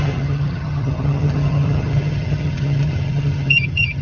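Car engine idling, a steady low hum heard from inside the cabin. Near the end a Magicar two-way car alarm pager beeps twice, each beep a short high note stepping down to a slightly lower one.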